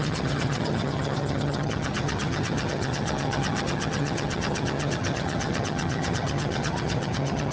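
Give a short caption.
Solari split-flap departure board clattering as its flaps flip over to change the train listings.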